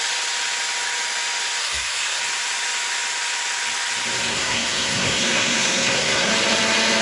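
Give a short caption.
Small handheld electric chainsaw cutting through an OSB floor sheet.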